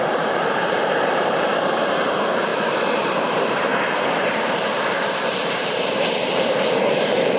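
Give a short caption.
Radio-controlled scale-model Panther jet's engine at take-off power on its ground run.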